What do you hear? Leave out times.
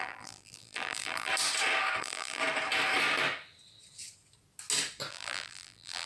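A watch and its fabric strap being handled on a tabletop: short clicks and taps of the metal case and buckle.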